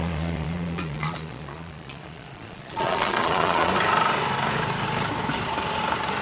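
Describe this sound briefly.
Electric ice-shaving machine: its motor hums.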